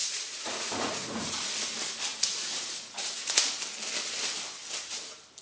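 Plastic bubble wrap crinkling and rustling as it is pulled off a glass bottle, with scattered sharp crackles. The sound dies away near the end.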